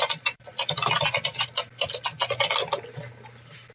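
Computer keyboard typing: a fast run of key clicks for about three seconds, then thinning out.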